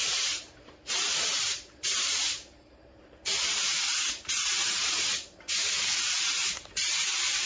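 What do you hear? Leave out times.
Air-fed gravity-cup spray gun hissing as it sprays a coat of clear coating onto a car fender. The trigger is pulled and released over and over.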